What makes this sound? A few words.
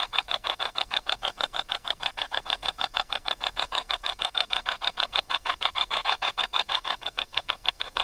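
spirit box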